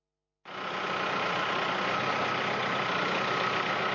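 Backhoe loader's diesel engine running steadily, with a steady high-pitched whine over it; it starts about half a second in after a brief silence.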